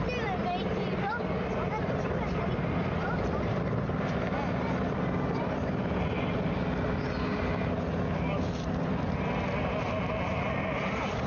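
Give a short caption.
A helicopter flying overhead, its rotor running steadily, with people talking underneath it.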